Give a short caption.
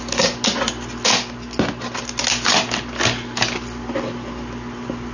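Hands picking and cutting at the clear round seal stickers on a cardboard box.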